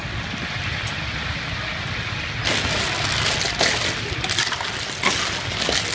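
A pot of snails in their shells boiling, a steady bubbling hiss. About two and a half seconds in it turns louder, with clicking and clattering as the shells are stirred in the pot.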